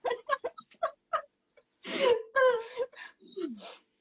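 Women laughing, a quick run of short breathy laughs followed by longer voiced laughter about two seconds in.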